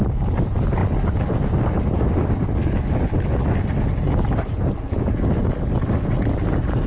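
Steady wind buffeting the action camera's microphone during a mountain-bike ride, with scattered clicks and rattles from the bike on the dirt trail.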